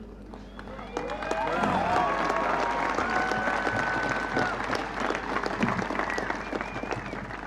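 Crowd applauding and cheering, with a few held calls or whistles above the clapping. It builds about half a second in and fades toward the end.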